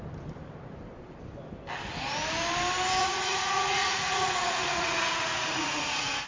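A power saw on a construction site starts about one and a half seconds in and runs with a loud hiss and a whine that rises at first, then slowly drops as it cuts. It stops abruptly near the end.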